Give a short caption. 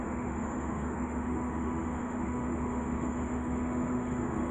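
Heavy road-construction machinery running steadily.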